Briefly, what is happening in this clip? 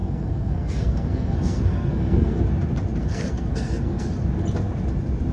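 Passenger train running at speed, heard from inside the carriage.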